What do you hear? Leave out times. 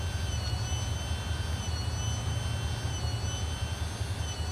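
Engine idling steadily: an even low rumble with a faint high whine.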